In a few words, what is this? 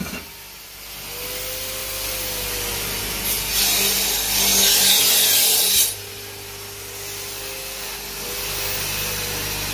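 bearing race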